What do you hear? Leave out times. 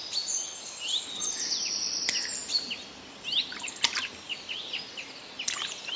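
Several wild birds chirping and calling, with many short, high chirps and trills.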